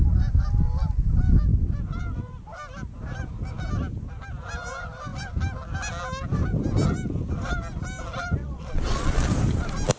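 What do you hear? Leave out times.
Canada geese honking and clucking.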